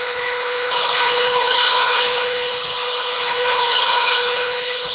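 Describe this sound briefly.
Trim router running with a steady high whine.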